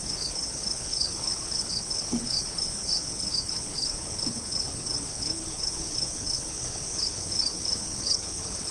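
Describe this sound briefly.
Insects chirping steadily.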